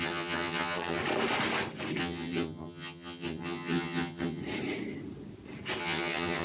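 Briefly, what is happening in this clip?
Two-band Manchurian badger shaving brush scrubbing lather onto a three-day-stubbled face: bristly rubbing in irregular swirling strokes, thick with fine crackles of bristles and lather.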